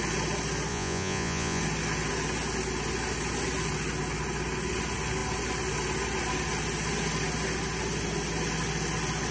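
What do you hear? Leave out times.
Pressure washer running steadily: a constant low engine-like hum under an even spray hiss, with no breaks.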